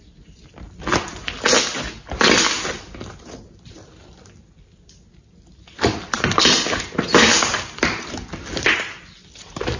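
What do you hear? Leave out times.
Hands kneading and pressing a large lump of slime, giving rapid squelching and clicking sounds.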